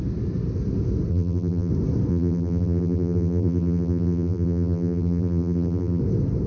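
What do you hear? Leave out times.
Embraer E190's GE CF34-10E turbofan engines at takeoff thrust during the takeoff roll and liftoff, heard inside the cabin.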